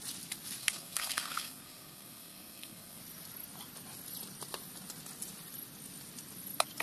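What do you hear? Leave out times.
Bare feet walking and brushing through dry grass and stubble: a few short rustling bursts.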